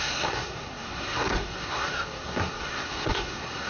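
Denim jeans being handled, stretched out and laid down: quiet fabric rustling with three short, sharp handling sounds, the loudest about one and a half seconds in and another near the end.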